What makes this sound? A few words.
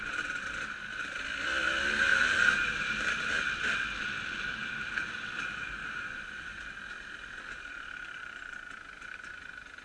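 dirt bike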